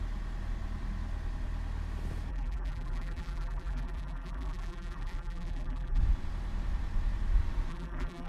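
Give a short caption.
A game-drive vehicle moving along.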